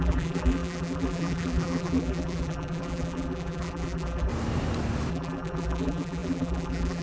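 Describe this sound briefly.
Motorcycle engine under way.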